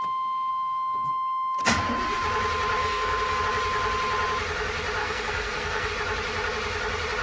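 1991 GMC C1500's 350 TBI V8 cranking on the starter from about one and a half seconds in, turning over steadily for some six seconds without firing: a crank-no-start that the owner calls definitely a fuelling problem. A steady high warning tone from the dash sounds until about halfway through.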